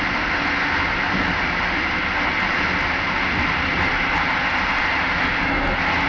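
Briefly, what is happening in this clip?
Steady running noise of a moving passenger train, heard inside its last carriage: the wheels rolling on the rails.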